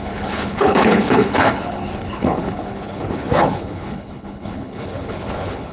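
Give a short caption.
Fabric motorcycle cover being pulled off a bike and bunched up by hand.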